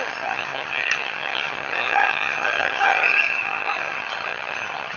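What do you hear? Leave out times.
Players calling and shouting across an Australian rules football ground, with occasional thuds of the ball.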